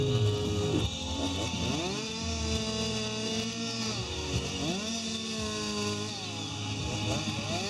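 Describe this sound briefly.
Two-stroke chainsaw running at high revs while carving wood.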